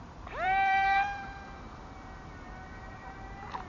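Small electric motor and propeller of a supercapacitor-powered foam toy glider spinning up with a quickly rising whine, loud for about half a second, then a fainter steady whine as the plane is launched and flies off, ending with a short click near the end.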